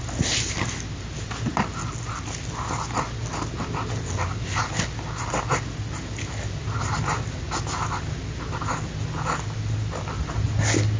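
Pen writing on lined spiral-notebook paper: faint, short scratching strokes of handwriting, with a few light clicks, one near the start, one about one and a half seconds in, and a slightly louder one near the end.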